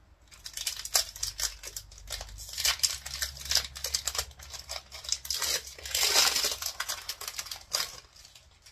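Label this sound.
booster pack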